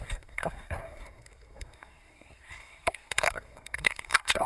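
Water sloshing and gurgling around a GoPro camera held at the surface while snorkelling, with bubbly pops and splashes. A low rumble of moving water in the first second gives way to a quieter moment, then a busy run of sharp splashes from about three seconds in.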